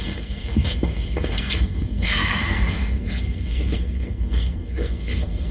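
Soft rustling, scraping and small clicks of nylon straps and plastic hooks being handled and adjusted around a car seat headrest, with a sharper click about half a second in and a brief scratchy swish a little later, over a low steady hum.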